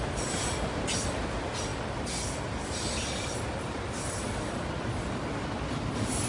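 Freight train's autorack cars rolling past in a steady rumble, with several short high-pitched wheel squeals coming and going at irregular moments.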